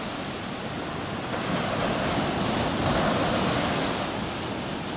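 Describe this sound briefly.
Baltic Sea surf on a sandy beach.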